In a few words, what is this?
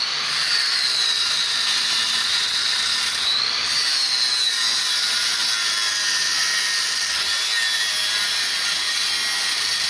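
angle grinder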